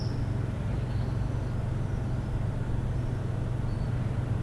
Rue Vaugelas, Aix-les-Bains, France - Les martinets
Le ballet des martinets au dessus des toits d'Aix-les-bains depuis la cour de la MJC un dimanche matin.